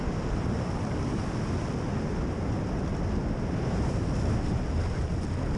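Rushing whitewater of a river rapid, a steady noisy rush of water, with wind buffeting the microphone.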